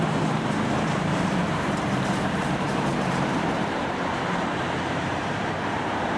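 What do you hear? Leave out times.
Steady road traffic noise.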